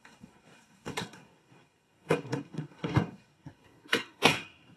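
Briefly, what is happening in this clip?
Plastic clicks and knocks from a bagless canister vacuum cleaner as its washed foam filter and clear dust container are handled.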